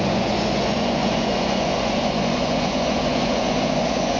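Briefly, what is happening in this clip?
Wide industrial sheeter and cutter running.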